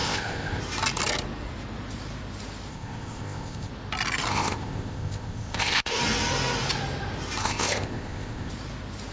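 Steel bricklaying trowel spreading and cutting a wet mortar bed along the top of a brick course: a run of gritty scrapes and rubs, with a few short, sharper scrapes of the blade.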